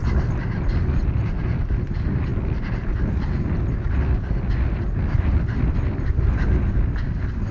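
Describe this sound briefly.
A runner and dogs running on a trail: footfalls over a heavy, steady low rumble of wind and movement on the microphone.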